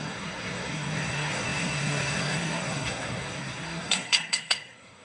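A steady engine-like drone with a hiss, then about a second before the end four quick, ringing metallic hammer taps on a steel T-handle welded onto a broken exhaust stud in a motorcycle cylinder head, tapped to loosen the stud.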